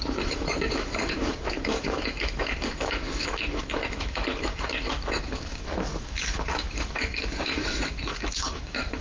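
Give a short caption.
Close-miked eating sounds: chewing, smacking and small wet mouth clicks of a crisp waffle filled with blueberry cream.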